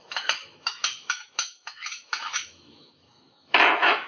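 Metal spoon clinking and scraping against a glass bowl in a quick run of about ten sharp taps as chopped onion is scraped out, then a louder double clatter of glassware near the end.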